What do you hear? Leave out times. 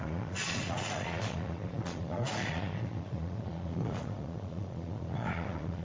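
Star Trac plate-loaded chest press worked through a set under four 45 lb plates: clunks and knocks from the lever arms and plates, with a man's strained grunts and exhalations on the heavy pushes, over a steady low hum.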